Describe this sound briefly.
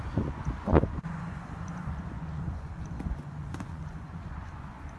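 Footsteps walking on gritty pavement, a run of short uneven scuffs and taps over a low rumble of wind on the microphone.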